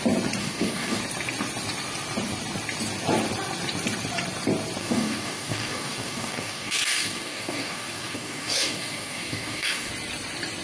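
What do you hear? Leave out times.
Rice-flour dough pieces sizzling in hot oil in a wok, with small clicks and knocks of a metal fork turning them.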